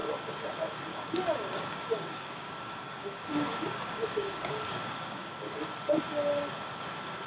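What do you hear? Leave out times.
Small handling clicks and rustles as hair is sectioned and tied into a little ponytail with an elastic, with a few faint murmured voice sounds, over a steady hiss and a thin high tone.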